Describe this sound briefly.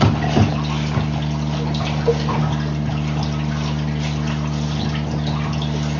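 A small dog playing on a carpeted floor: scattered light clicks, wet mouth noises and scuffling over a steady low hum.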